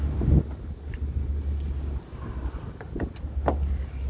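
Keys jingling in hand while walking, with a few sharp clicks and a steady low rumble on the microphone.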